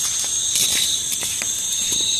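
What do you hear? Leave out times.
Steady insect chorus, two high shrill tones held without a break, with a few soft scattered taps and knocks.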